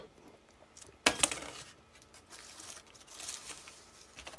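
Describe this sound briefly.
Small metal parts of a Fiat 126 BİS starter motor clicking and clinking as the circlip is pried off the armature shaft and the pinion drive is worked off. There are scattered sharp clicks.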